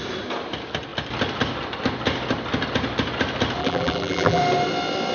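Power hammer pounding a glowing hot steel bar in a fast, even run of blows, about five a second, that stops about four seconds in, leaving a steady hum.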